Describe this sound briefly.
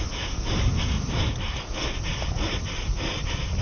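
Mountain bike ridden fast down a dirt singletrack, heard from a rider-mounted action camera.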